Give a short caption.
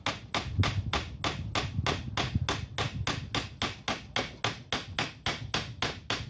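Hammer tapping on a steel car vent-window frame.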